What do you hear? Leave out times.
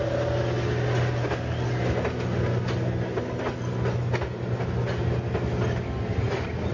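Railroad passenger coaches rolling past, their steel wheels clacking over rail joints and the grade crossing.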